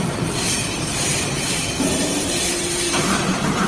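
Y83-6300 hydraulic briquetting press running: a steady hydraulic hum with high, squeal-like hiss over it. The hum changes pitch about two seconds in and again about three seconds in, as the press moves to the next stage of its cycle.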